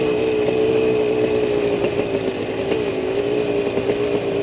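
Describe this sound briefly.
Dirt bike engine running under way along a trail.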